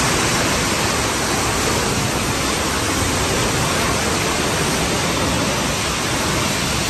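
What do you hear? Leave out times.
Tunnel car wash equipment running: a steady hiss of water spray jets and spinning cloth wash brushes over a low machinery hum.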